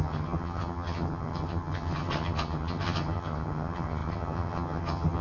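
Typing on a computer keyboard: irregular, quick key clicks over a steady low hum, with a short hiss near the end.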